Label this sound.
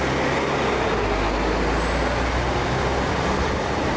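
bus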